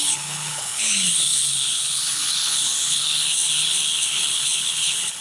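Flex shaft rotary tool spinning a sanding disc against a gold pendant: a loud sanding hiss with the motor's hum beneath. The hiss drops out briefly about half a second in and returns until near the end, while the motor's pitch slides up and down as its speed changes.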